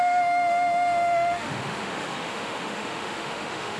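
A woman's voice holding one long, steady note for about a second and a half as a drawn-out farewell, then a steady, even rushing noise.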